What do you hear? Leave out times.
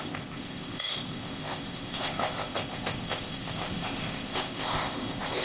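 Spoon and hand scraping and tapping on a ceramic plate while spreading ghee over a chapati.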